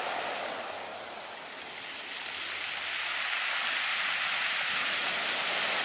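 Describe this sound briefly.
Small waves breaking on a pebble beach and washing up over the stones.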